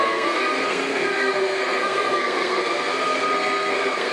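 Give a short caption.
HOST Liberator dry carpet-cleaning machine running, a steady motor whine that wavers gently in pitch as its brushes are worked through the HOST dry cleaning compound on the carpet.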